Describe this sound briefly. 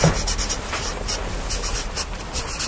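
A pen scratching out a diagram in a series of short, quick strokes, faint and high.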